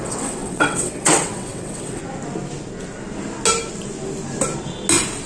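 Metal spoon clinking against a stainless steel bowl as curry is scooped out: about five short, sharp clinks, the loudest near the end.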